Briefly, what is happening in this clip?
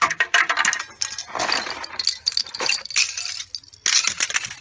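Brittle plastic cracking and snapping as a truck tyre crushes the old climate control unit from a 1992–1995 Honda Civic, with small broken pieces clattering and clinking on concrete.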